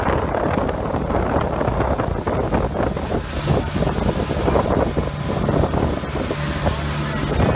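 Wind blowing hard across the microphone aboard a motorized outrigger boat under way, with the boat's engine droning steadily underneath.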